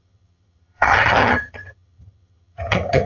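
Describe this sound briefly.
Metal clinks and clanks as a chuck key is worked in a four-jaw lathe chuck and pulled out, with the lathe stopped.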